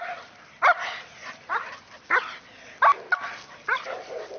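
German Shepherd on a leash barking over and over in short, sharp barks, about two a second, each falling in pitch. The barking is leash-reactive, set off by the sight of another dog.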